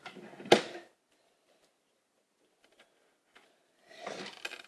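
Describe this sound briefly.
Plastic building-brick toy tank handled and knocked about on a wooden table.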